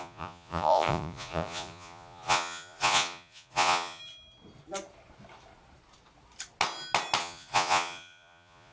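Gunshots fired at steel plate targets, each hit answered by a ringing clang from the steel. About six ringing hits come in two quick groups of two or three, the first around two seconds in and the second about six seconds in.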